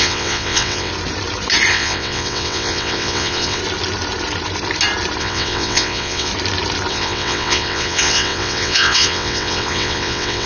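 Pork pieces sizzling in olive oil and wine in a stainless-steel pot, being browned. A metal spoon stirs them, clinking and scraping against the pot about ten times.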